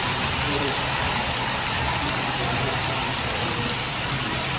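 HO scale model double-stack container train rolling past on its track, its many small wheels making a steady rolling noise.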